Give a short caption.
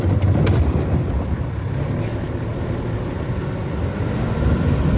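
Western Star Pak Mor rear-loader garbage truck's diesel engine running as a plastic trash cart is dumped by the cart tipper.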